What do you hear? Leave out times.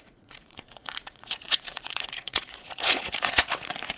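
A foil wrapper of a 2019-20 Panini Mosaic basketball card pack being torn open and crinkled by hand.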